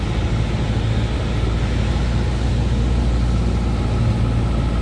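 Cessna 172's piston engine and propeller heard from inside the cabin, a steady, unbroken low drone during the final approach to landing.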